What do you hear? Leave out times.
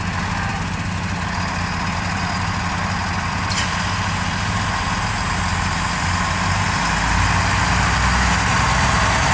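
Siemens Desiro diesel multiple unit running close by.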